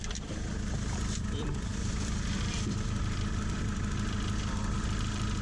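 A 1945 Willys jeep's engine running steadily as the jeep drives along a dirt track, under a constant wash of road and wind noise. A few sharp knocks sound in the first second and a half.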